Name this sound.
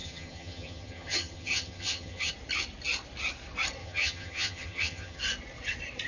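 fish scaling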